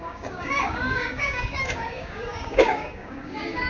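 Children's voices, chattering and giggling, with one brief louder outburst a little before three seconds in.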